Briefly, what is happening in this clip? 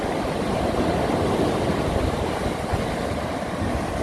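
Ocean surf washing onto a sandy beach.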